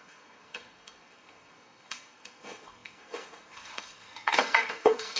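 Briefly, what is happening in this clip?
Kitchen clatter of chunks of açaí pulp and banana going into a plastic blender jar, with a bowl and utensils knocking against the jar and the counter.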